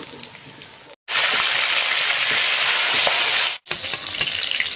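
Katla fish heads frying in hot oil in a kadai: a loud, steady sizzle that starts and stops abruptly in the middle. Before and after it come scattered clinks of a metal spatula against a steel plate over a fainter sizzle.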